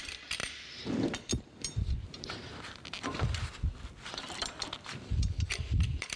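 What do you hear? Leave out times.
Rapid, irregular metal clicks and clinks as a hydraulic bottle jack's screw extension is turned up by hand to seat against the press crossbar.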